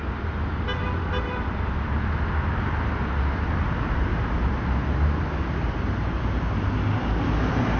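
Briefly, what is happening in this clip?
Street traffic at a junction: cars driving past close by, with engine and tyre noise.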